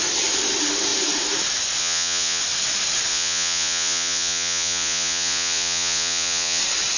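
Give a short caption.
Steam locomotive No. 191, a North British-built engine, blowing off a jet of steam from low on its side.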